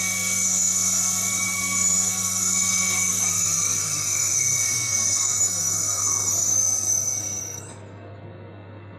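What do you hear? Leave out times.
Spindle of a small DIY CNC mill running with a steady high-pitched whine over a low electrical hum.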